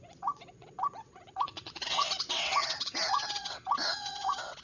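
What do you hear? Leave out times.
White-breasted waterhen calling.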